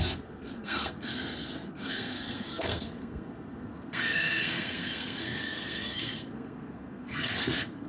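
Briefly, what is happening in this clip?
Cordless drill with a 3/16 bit drilling out the rivets that hold a tonneau cover to its spring reel.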